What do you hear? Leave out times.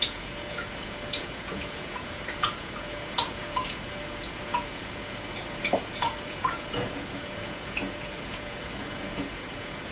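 Water dripping from a kitchen mixer tap into a stainless steel sink while a cat drinks at the spout.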